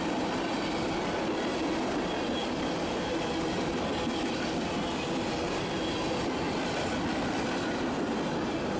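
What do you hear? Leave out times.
Empty CSX coal hopper cars rolling past at close range: a steady, loud clatter of steel wheels on rail, with faint thin squealing tones running through it.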